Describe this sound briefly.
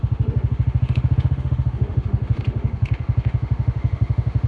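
Vehicle engine running steadily at low revs with a rapid, even putter.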